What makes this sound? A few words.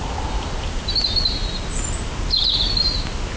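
bird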